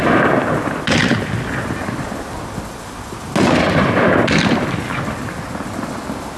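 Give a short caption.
Great Grizzly Majestic Nights 500-gram firework cake firing its shots one after another.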